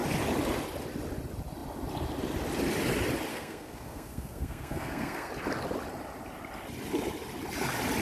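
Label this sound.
ocean waves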